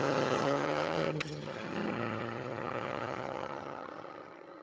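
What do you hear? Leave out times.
Alfa Romeo MiTo's engine revving and accelerating, its pitch climbing.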